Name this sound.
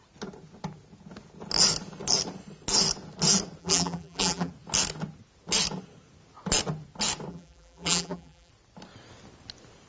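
ratchet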